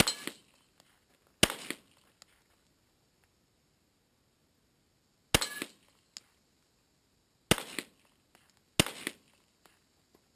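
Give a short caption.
Handgun shots fired at steel plate targets.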